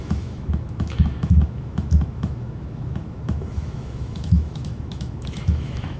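Irregular keystrokes and clicks on a computer keyboard, with soft low thuds among them.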